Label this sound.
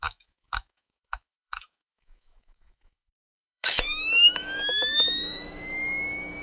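tone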